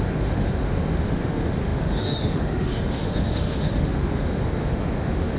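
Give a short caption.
River water flowing steadily over a stony bed, an even rushing sound, with birds chirping now and then in short high calls scattered throughout.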